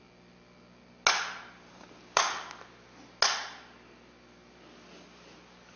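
Jukbi, the split-bamboo clapper, struck three times about a second apart, each sharp clack ringing briefly in the room: the three strokes that open a Seon dharma session.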